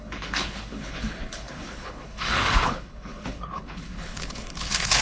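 Crunching bites into a crisp, toasted French bread pizza, with two louder crunches about two and a half seconds in and again near the end, and small clicks between.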